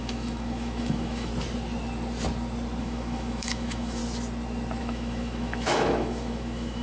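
Kitchen items being handled: a few light clicks and one sharp knock about five and a half seconds in, over a steady low hum.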